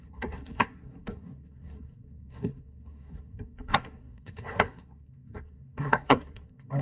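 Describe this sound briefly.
Cleaver chopping king oyster mushrooms on a wooden cutting board.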